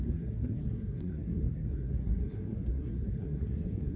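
Airbus A320neo cabin noise as the airliner starts moving off the stand: a steady low rumble with a steady mid-pitched hum running through it, and a few faint clicks.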